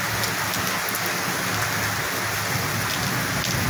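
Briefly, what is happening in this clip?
Steady rain falling, an even hiss with a few sharp ticks of single drops.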